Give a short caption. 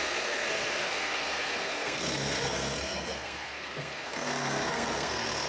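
Lightweight Hilti jackhammer hammering its chisel into a tiled masonry wall: a loud, rapid, continuous hammering.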